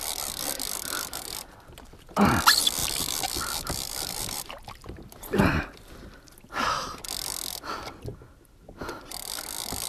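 Two-speed conventional fishing reel cranked steadily in low gear, winching line in against a heavy fish hauled up from deep water, with a few short pauses in the winding. Several short sounds falling in pitch stand out over the cranking.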